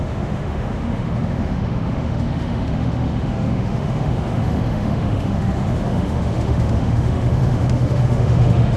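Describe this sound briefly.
Boeing 787-9 Dreamliner on final approach with gear down, its twin jet engines making a steady low rumble that grows gradually louder as it nears.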